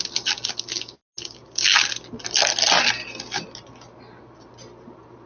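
Foil wrapper of a trading-card pack being torn open by hand: a run of quick crinkling crackles, then two louder rips about two and three seconds in, stopping after about three and a half seconds.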